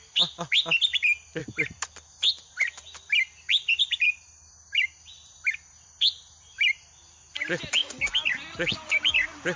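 Red-whiskered bulbul singing short, liquid whistled phrases, with a pause of a few seconds in the middle before the phrases come thick and fast again near the end.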